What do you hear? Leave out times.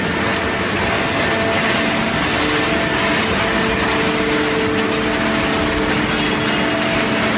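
Horizontal hydraulic baler running: a steady machinery din with several constant hum tones from its motor and hydraulic pump.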